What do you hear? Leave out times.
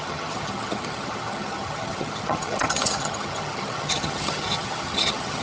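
Small metal hardware clinking and clicking as a carabiner and deck-peg hook are handled and clipped onto a tent corner.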